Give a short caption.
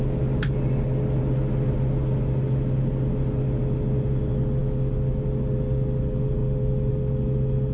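Combine harvester running steadily while harvesting barley.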